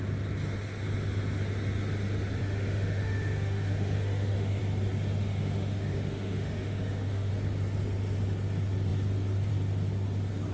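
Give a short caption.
Old rice mill's machinery running, driven by flat belts from a stationary engine.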